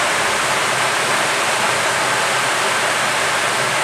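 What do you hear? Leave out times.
Hot air rework gun blowing a steady, even hiss of hot air, desoldering a capacitor from a mobile phone's circuit board.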